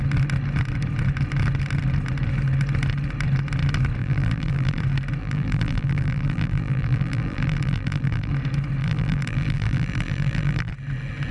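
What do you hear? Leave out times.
Steady wind rushing over the microphone of a camera riding on a moving road bike.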